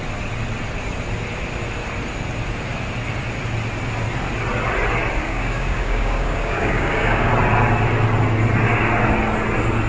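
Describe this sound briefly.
City street ambience.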